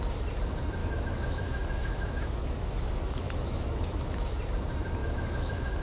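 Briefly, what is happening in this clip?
Nature ambience of buzzing insects: a steady insect drone and a high insect trill, with scattered bird chirps.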